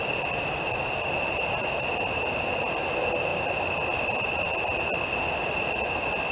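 Steady night chorus of insects such as crickets: an unbroken high-pitched trill at two pitches, over a fainter, lower hiss.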